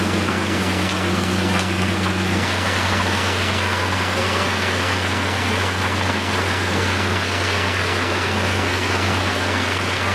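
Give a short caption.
Chicken pieces deep-frying in hot oil in a kadai, a steady sizzle throughout, with a steady low hum beneath it. A few sharp clicks come from the slotted metal spoon knocking against the pan.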